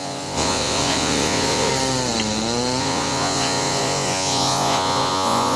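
Petrol chainsaw running as it cuts a roadside tree, the engine note sagging and recovering again and again as the chain bogs under load. It gets louder about half a second in.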